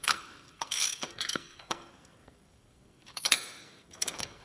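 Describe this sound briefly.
A ratchet wrench with a spark plug socket clicking and clinking as spark plugs are run into the cylinder head: a series of separate sharp metal clicks.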